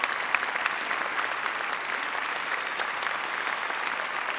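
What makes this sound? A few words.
applause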